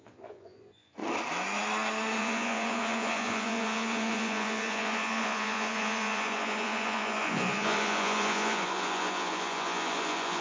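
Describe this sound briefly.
Countertop electric blender grinding sliced onions into paste. After a brief bump.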